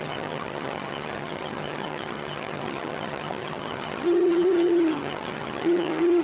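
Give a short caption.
Steady rush of river water flowing past.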